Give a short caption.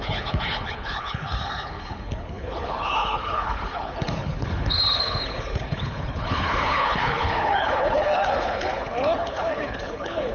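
Several people talking and calling out, echoing in a large sports hall, with scattered thuds on the wooden court floor and two brief high squeaks.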